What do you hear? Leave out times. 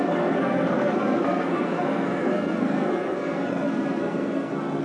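Low-flying helicopter overhead.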